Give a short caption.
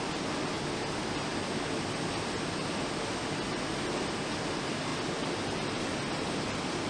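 Steady, even machine noise of a bookbinding workshop, with no separate knocks or clicks standing out.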